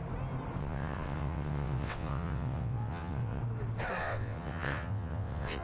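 Honda CBR125R's single-cylinder four-stroke engine idling steadily, then cutting out a little before the end. A brief rustle sounds about four seconds in.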